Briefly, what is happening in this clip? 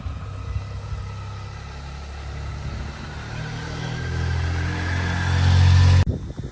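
BMW motorcycle engine running at low speed, getting steadily louder as the bike approaches.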